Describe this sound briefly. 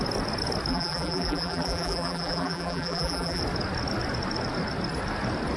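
Wind rushing over an action camera's microphone on a bicycle descending fast on an asphalt road, with tyre noise on the tarmac. A thin, steady high-pitched tone runs throughout.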